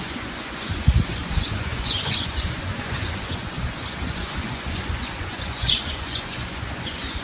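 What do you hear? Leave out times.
Small birds chirping, many short high calls again and again throughout, over a low, gusty rumble that swells a few times.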